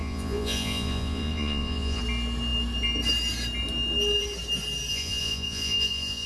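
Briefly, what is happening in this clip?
Steam-hauled passenger train rolling slowly past, with a low rumble throughout.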